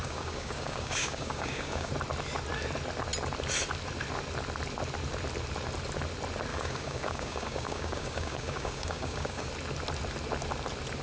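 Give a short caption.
A pot of hot-pot broth simmering on a burner, bubbling steadily over a low hum.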